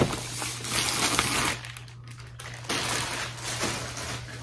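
Clear plastic wrapping bag crinkling as a cardboard box is slid out of it and the bag is handled, in two stretches: a longer rustle at the start and a shorter one about three seconds in.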